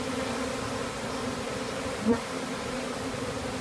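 A swarm of honey bees buzzing, a steady hum from thousands of bees flying around the hive. A short, louder sound about two and a half seconds in.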